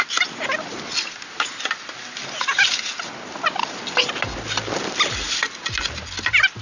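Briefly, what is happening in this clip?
Wooden log poles knocking and clacking against each other as they are laid side by side on the ground.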